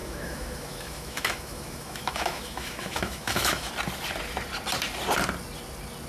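Paper and cardboard product packaging being handled: a scattered run of short rustles and light taps, between about a second and a half and five and a half seconds in.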